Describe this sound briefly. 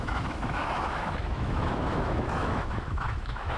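Wind rushing over a GoPro's microphone as a skier goes downhill.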